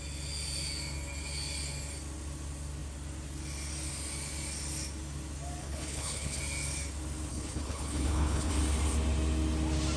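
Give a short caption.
Steel sword blade being ground against a spinning abrasive wheel: rasping passes with short gaps over the steady hum of the grinder's motor, turning continuous and louder.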